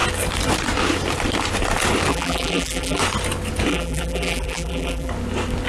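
Crisps crunching as they are chewed close to the microphone, mixed with the crinkling of the crisp packet as the next crisp is taken out. The sound is a run of short, irregular crackles, strongest at the very start.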